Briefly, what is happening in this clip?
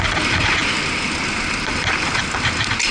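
Muffled road noise from a bicycle ride in city traffic, heard through an action camera's waterproof housing: passing cars and vans.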